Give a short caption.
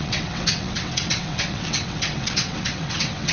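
Electric stone flour mill (atta chakki) with a 25 HP motor and 30-inch grinding stones running.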